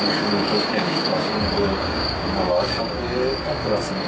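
Crickets trilling steadily in one continuous high-pitched trill.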